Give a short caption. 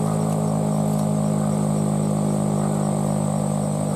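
Federal Signal STH-10 dual-tone siren sounding a steady chord of several tones during a weekly test, with no rise or fall in pitch.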